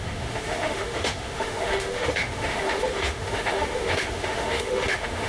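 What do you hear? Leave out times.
Wooden thread reel spinning on a thread-winding machine as teal thread winds onto it.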